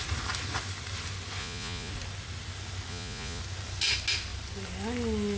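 Udon noodles with prawns and vegetables sizzling in a cast-iron skillet as they are stir-fried with tongs, with two sharp clacks of the tongs against the pan about three and a half seconds in. A short tone rises and then holds near the end.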